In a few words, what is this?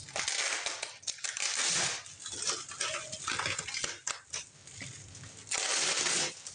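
plastic bag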